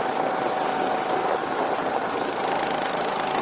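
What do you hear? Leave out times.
Go-kart engine running steadily as the kart drives around the track.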